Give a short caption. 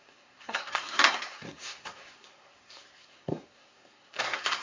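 A deck of oracle cards shuffled by hand: three bursts of papery rustling and flicking, with a few sharp taps in between.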